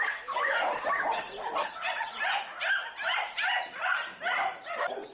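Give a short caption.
Many dogs barking at once in a dense, overlapping chorus of barks and yips.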